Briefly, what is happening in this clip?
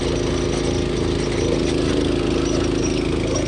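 Barreto 912 walk-behind trencher running steadily under load, its engine holding an even speed while the digging chain cuts a trench through rocky soil.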